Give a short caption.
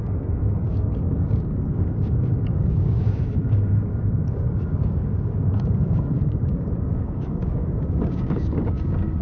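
Steady low rumble of wind buffeting the microphone, with scattered light clicks and ticks throughout.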